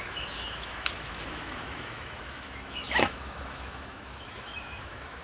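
A single brief, high animal squeak or yip about three seconds in, over a steady low background.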